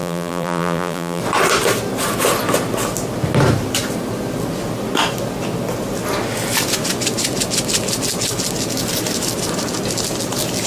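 Kitchen handling noises: a few clicks and one sharp thud as things are set down on a wooden counter, then a run of quick light ticks like seasoning being shaken from a spice bottle onto food in a cast iron skillet.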